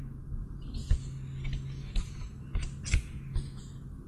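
White paperboard tuck box being opened by hand: the card scrapes and creaks, with several sharp clicks as the tucked flaps are pulled free. A low steady hum runs underneath.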